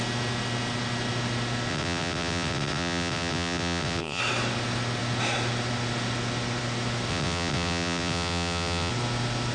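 Steady low hum of room noise, with one short, sharp effortful exhale from the lifter about four seconds in as he presses the incline chest press machine.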